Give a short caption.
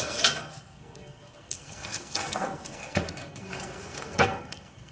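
Fireplace tools working inside a burning wood stove: a hearth brush and an ash shovel scraping and knocking against the metal grate and firebox, with irregular sharp metal clinks.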